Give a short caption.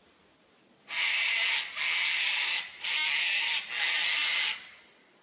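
Sulphur-crested cockatoos screeching, harsh loud calls in several bouts with quiet gaps between. These are alarm screeches at a lace monitor in a tree next to their nest tree.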